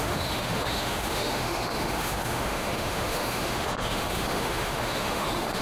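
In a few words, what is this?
footsteps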